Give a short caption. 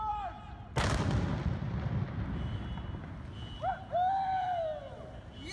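A one-gallon gasoline explosion.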